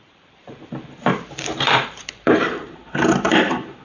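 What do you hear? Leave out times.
Fabric pieces being handled and cut with scissors on a wooden table.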